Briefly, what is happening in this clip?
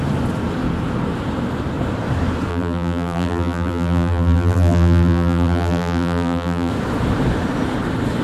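A car driving on the road: steady tyre and road noise with engine rumble.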